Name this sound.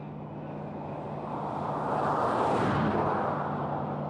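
car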